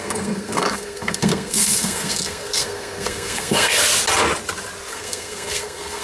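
Metal clicks, knocks and a few short scrapes as a steel bar is clamped in a three-jaw lathe chuck with a chuck key.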